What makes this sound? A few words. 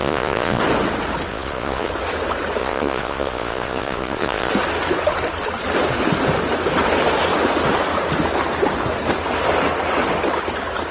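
waves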